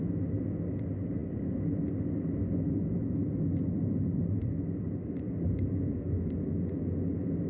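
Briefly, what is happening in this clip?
Steady low rumble of a car being driven: engine and tyre noise on the road.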